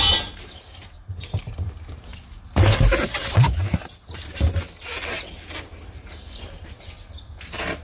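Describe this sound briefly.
Handling noise as balloon-arch frame pieces and balloons are loaded into a vehicle's cargo area: scattered knocks and thumps with rustling between.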